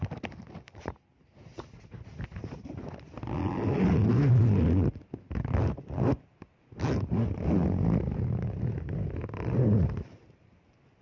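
A bag being rummaged through close to the microphone: scattered clicks, then two long bouts of loud rustling and scraping, with a few sharp knocks between them. It stops about a second before the end.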